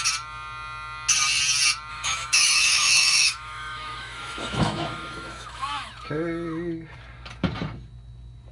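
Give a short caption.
A Dremel rotary tool grinding into a key blank held in a vise.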